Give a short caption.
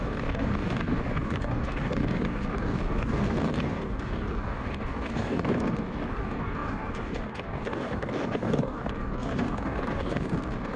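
Riding noise from an e-bike in city traffic.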